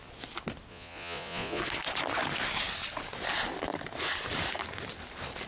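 Dry leaf litter and twigs rustling and crackling as dogs push and dig through the undergrowth, with a few sharp twig snaps, the loudest about two and four seconds in.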